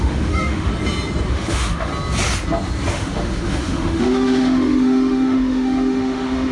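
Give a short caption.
Union Pacific steam double-header of Big Boy 4014 and 4-8-4 No. 844 passing close by: a steady rumble from the wheels and running gear, with several sharp bursts of steam hiss.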